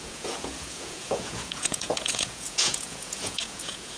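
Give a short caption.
Light handling sounds: scattered soft clicks and rustles.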